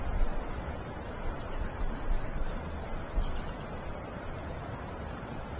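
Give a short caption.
A steady high chorus of crickets and other insects with a fast, even pulsing trill, broken by a few short low thumps.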